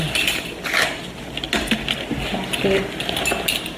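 A pair of pants being handled and folded: soft fabric rustling with a few scattered light clicks and taps.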